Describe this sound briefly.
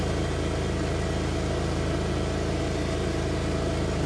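Greens mower engine running steadily while mowing a putting green.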